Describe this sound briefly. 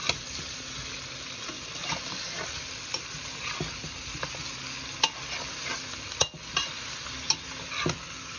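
Chicken pieces frying in oil in a pot, a steady sizzle, while a metal spoon stirs them with frequent sharp clicks and scrapes against the pot.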